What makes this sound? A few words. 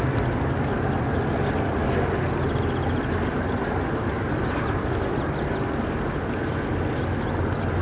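diesel locomotive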